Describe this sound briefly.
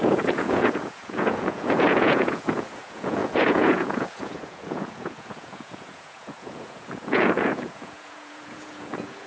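Wind buffeting the microphone in irregular loud gusts.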